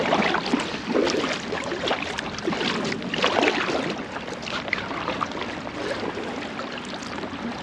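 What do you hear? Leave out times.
River water splashing and rushing around an inflatable packraft, with many short irregular splashes.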